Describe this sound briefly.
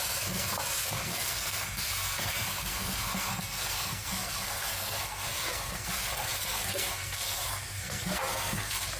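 Water running from a handheld shower head into a plastic basin of soapy water while a cat is washed, with splashing from hands scrubbing its fur.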